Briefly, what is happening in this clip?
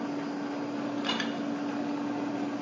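Steady hum of an improvised pipe-rotating rig and an electric heat gun running.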